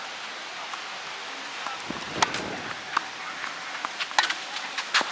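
Tennis rally: a sharp racket strike on the ball about two and a half seconds in, then a quick series of sharp hits, bounces and shoe scuffs on a sand-filled artificial grass court in the last second and a half.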